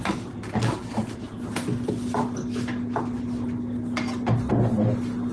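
Plates, stainless steel bowls and steel tumblers being set down on a dining table: a string of short clinks and knocks, the loudest about three quarters of the way through. A steady low hum runs underneath.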